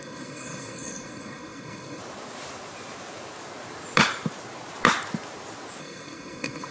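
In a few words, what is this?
knife splitting wood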